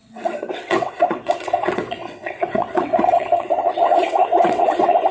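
Water bubbling and gurgling in a Magic Mixies toy cauldron as it is stirred: a rapid, irregular patter of small pops that grows louder through the second half.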